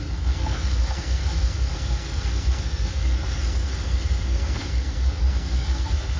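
Moringa flowers, potato and poppy-seed paste sizzling in a frying wok while a spatula stirs them, with a steady low rumble underneath.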